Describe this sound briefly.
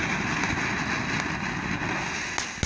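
Firework fountain spraying sparks with a rushing hiss that swells and wavers in pitch.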